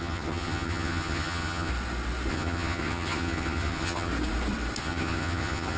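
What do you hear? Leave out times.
Off-road vehicle crawling over a rocky trail: a steady low engine drone.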